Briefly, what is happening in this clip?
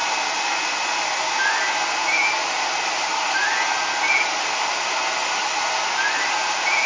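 Hair dryer blowing steadily, a continuous airy rush with a whine.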